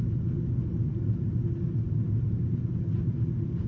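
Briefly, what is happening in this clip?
Steady low rumble of a Boeing 777-200's jet engines and airflow, heard inside the passenger cabin as the airliner climbs after takeoff.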